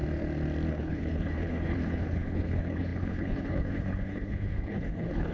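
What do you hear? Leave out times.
Yamaha TT-R 230's air-cooled single-cylinder four-stroke engine running at a steady cruise, heard up close from the rider's chest with wind noise.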